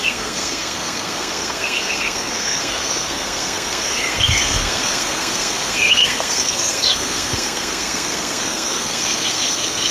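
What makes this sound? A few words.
birds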